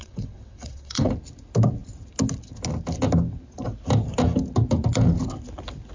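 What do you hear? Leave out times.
Hand-tool work on electrical wiring.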